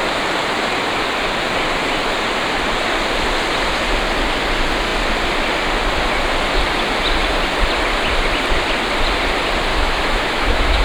土板產業道路, Tuban, Daren Township - Standing on the cliff
Early morning mountain, Standing on the cliff, Bird cry, Stream sound